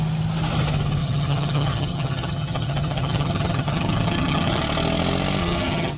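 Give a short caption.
John Deere 5036 D tractors' diesel engines running hard under full load as they pull against each other on a rope.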